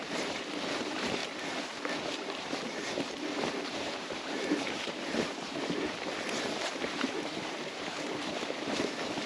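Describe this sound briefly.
Mountain bike rolling along a dirt singletrack: a steady rolling hiss of tyres and moving air, with frequent small clicks and rattles from the bike and a few sharper knocks.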